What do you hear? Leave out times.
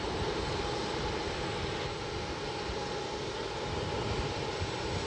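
Piaggio P.180 Avanti II's twin pusher turboprop engines running steadily at idle: an even turbine whine over a rumble that holds one pitch throughout.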